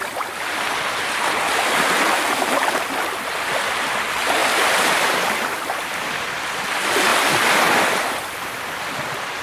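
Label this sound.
waves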